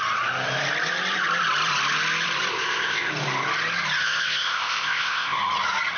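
Chevrolet Chevettes doing burnouts and spins: rear tyres screeching continuously as they spin on the asphalt, over engines revving up and down.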